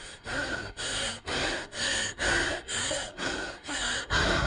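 A young woman breathing fast and heavily, quick breaths in and out at about two a second, like hyperventilating: the sign of an anxiety attack.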